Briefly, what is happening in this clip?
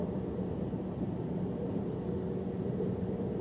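Bombardier Talent 2 electric multiple unit running, heard from inside the passenger compartment: a steady rumble of wheels on rail with a low hum from the traction equipment.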